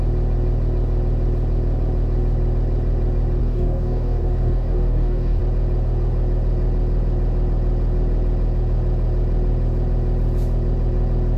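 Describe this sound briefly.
New Holland F156.6A motor grader's diesel engine running steadily at a constant speed while grading a dirt road.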